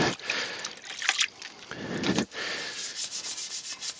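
Wet Vikan soft-bristled wheel brush scrubbing inside the barrel of an alloy wheel. A few separate rubbing strokes give way to quicker short strokes near the end.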